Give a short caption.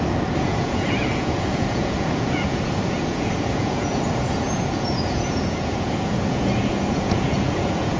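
Outdoor ambience.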